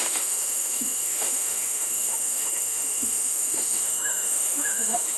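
Steady, high-pitched insect chorus, with a couple of faint knocks.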